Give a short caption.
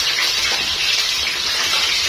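Fresh-cut potato chips deep-frying in hot oil in a wok.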